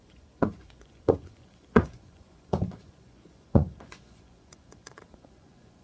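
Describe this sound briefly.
Footsteps on a bare wooden subfloor.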